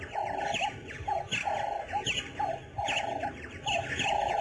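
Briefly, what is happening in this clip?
Birds calling in steady, rapid repetition.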